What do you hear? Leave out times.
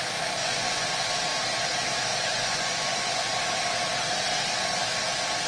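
Handheld hair dryer running steadily, blowing air to dry fresh paint on a suede roller skate: an even rush of air with a faint whine.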